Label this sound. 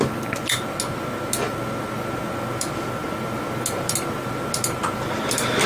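computer mouse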